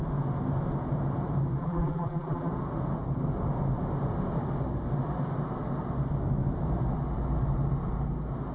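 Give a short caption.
Steady road and engine noise of a car driving through a stone road tunnel.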